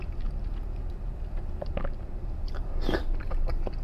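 Close-miked mouth sounds of someone eating chilled yellow peach fruit jelly: soft wet chewing and smacking with scattered short clicks, the loudest about three seconds in.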